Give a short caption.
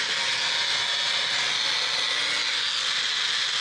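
Magic Bullet personal blender grinding dry salt in its plastic cup. A few clicks and knocks as the cup goes onto the base.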